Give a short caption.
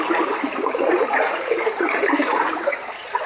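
Shallow forest stream flowing past a concrete ford, a steady rush of water.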